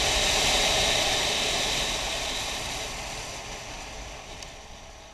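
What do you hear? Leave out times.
Motorcycle engine running and wind rushing over the microphone while riding at speed.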